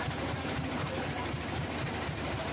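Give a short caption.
Sawmill's stationary engine running steadily, a low rumble that stays even throughout, driving the saw through V-belts and a large pulley.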